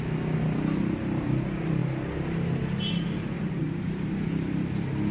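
Drag-race motorcycle engine running steadily at low, even revs, with a brief high chirp about two and a half seconds in.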